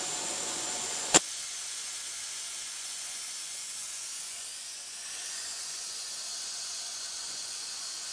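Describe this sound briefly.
PS foam profile extrusion line machinery running: a steady hiss and hum with a high, even whine. The sound changes abruptly several times.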